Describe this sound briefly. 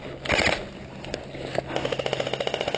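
Airsoft guns firing in rapid full-auto bursts of sharp clicking pops.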